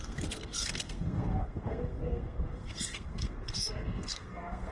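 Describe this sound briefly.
Plastic clothes hangers clicking and sliding along a metal rack rail as garments are pushed aside, in a run of irregular sharp clicks.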